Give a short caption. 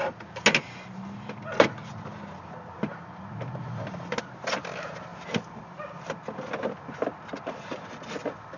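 Knocks, clicks and clatter from a car amplifier and its cables being handled, lifted and turned around in its tray.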